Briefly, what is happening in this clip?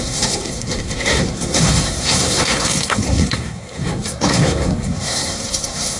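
Hand brush sweeping sand and dust across a pickup truck's bed: irregular scratchy strokes with a few sharp scrapes and knocks.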